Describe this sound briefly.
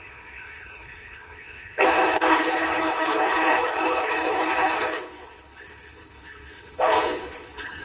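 Nathan K5LA five-chime air horn on an approaching Siemens Charger SC-44 locomotive, blown in a series of blasts.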